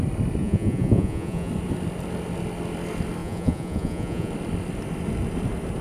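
Honda Dio scooter riding along, heard as wind buffeting the helmet-mounted microphone in a low, gusty rumble with the scooter's engine running faintly underneath. The noise jumps up suddenly at the start as the scooter picks up speed.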